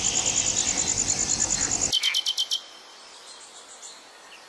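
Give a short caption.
Forest ambience.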